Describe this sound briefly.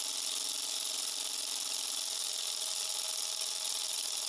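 Miniature stainless-steel and brass Stirling hot-air engine running fast and steadily, a light, even mechanical whir that sounds like a sewing machine.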